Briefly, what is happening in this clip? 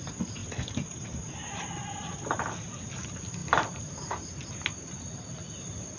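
Steady high-pitched drone of insects.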